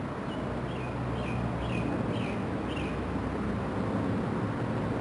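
Steady low rumble of traffic noise, with half a dozen short falling chirps between about a half and three seconds in.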